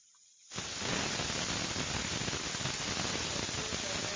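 Cumin seeds dropped into hot mustard oil start sizzling about a second in, a loud, steady hiss that begins abruptly.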